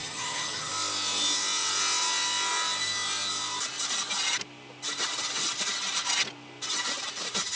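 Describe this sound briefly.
Table saw running and ripping reclaimed wood into thin strips.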